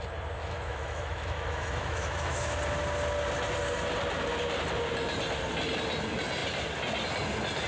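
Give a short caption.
TEP70BS diesel passenger locomotive passing at speed.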